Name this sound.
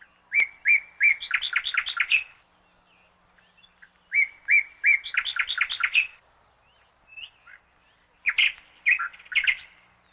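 bird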